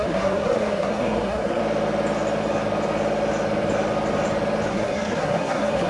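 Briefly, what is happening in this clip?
Compact tractor's engine running at a steady speed while the tractor drives along, an even, unchanging drone.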